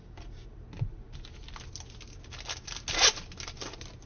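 A stack of 2020 Bowman Chrome baseball cards being flipped through and slid against one another in the hand. There is a soft thump about a second in, then a run of quick clicks and scrapes, the loudest card slide a little after three seconds.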